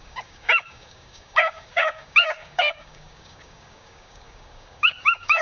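Beagle pups yipping: about a dozen short, high-pitched barks in three quick bunches with pauses between. They come as the young hounds work nose-down on scent, the voice they give on a trail.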